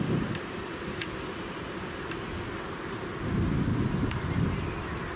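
Low, gusting rumble of wind buffeting the microphone, easing off and swelling again about two-thirds of the way through, with a few faint sharp clicks.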